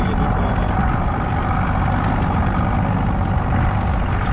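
Boat's outboard motor idling steadily.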